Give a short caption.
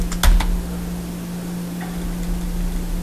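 A few scattered keystrokes on a computer keyboard while code is being edited.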